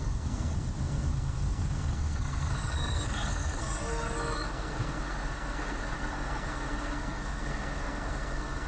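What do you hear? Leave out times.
Steady low engine and road rumble heard inside a taxi's cabin.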